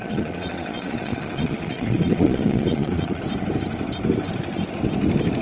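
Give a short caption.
Single-cylinder diesel engine of a two-wheel mini tractor running under load as it pulls a loaded trailer through deep mud, its uneven rumble swelling and easing.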